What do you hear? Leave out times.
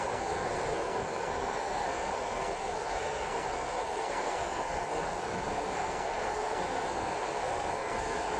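A ChS7 electric locomotive and its long train of passenger coaches passing close by.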